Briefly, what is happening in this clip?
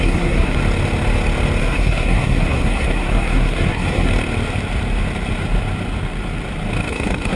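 Go-kart engine running under way, heard on board.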